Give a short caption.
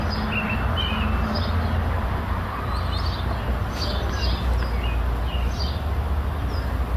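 Small birds chirping faintly.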